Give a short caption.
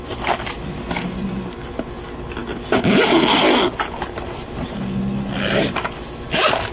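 Zipper on a shiny blue vinyl cosmetic bag being unzipped, among many small taps, clicks and scrapes of fingers handling the bag.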